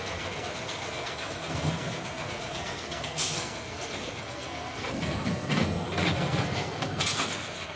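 Spinning-mouse roller coaster car running along its steel track with a steady rattling rumble that grows louder about four and a half seconds in as the car comes overhead.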